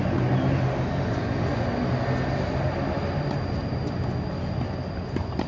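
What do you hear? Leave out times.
Tennis balls struck by rackets during a rally.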